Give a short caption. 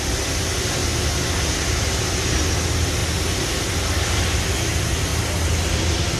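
Okuma MA-600H-II horizontal machining center running with coolant spraying inside its enclosure: a steady hiss over a low hum.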